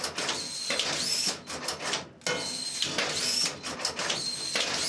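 EAM Mosca ROMP-4 automatic arch strapping machine strapping a box with half-inch strap, twice in a row: each cycle is a run of mechanical clatter with a rising motor whine, with a short dip between the two about halfway through.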